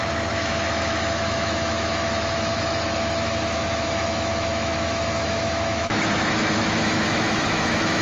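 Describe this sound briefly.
Engine of a truck-mounted coffee-cleaning machine running steadily, driving the machine, with a loud constant mechanical din.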